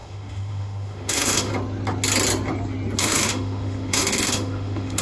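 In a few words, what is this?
ratchet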